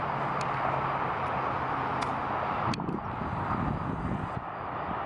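A golf club striking the ball once, about two and a half seconds in, as a short, sharp click of a chip shot, over a loud, steady rushing outdoor background.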